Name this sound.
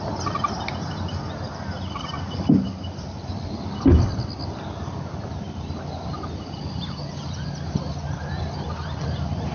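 thump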